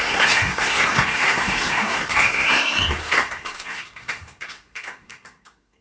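Audience applauding, with a short rising whistle a little before the middle. The clapping then thins to scattered single claps and dies out near the end.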